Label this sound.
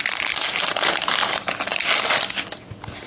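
plastic packaging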